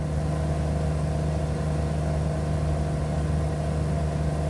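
Cessna 175's piston engine and propeller droning steadily at a constant power setting, with a strong low hum.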